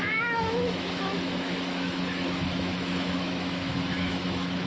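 Room air cooler running with a steady hum. In the first second a toddler gives one short, high squeal that bends up and down.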